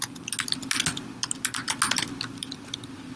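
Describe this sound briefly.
Typing on a computer keyboard.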